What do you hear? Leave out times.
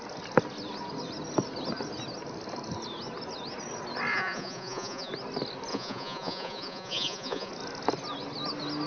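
Outdoor morning bird chorus: many small birds chirping and twittering continuously.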